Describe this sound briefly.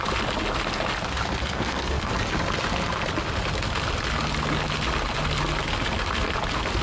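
Garden pond fountain splashing steadily: a constant, rain-like patter of falling water.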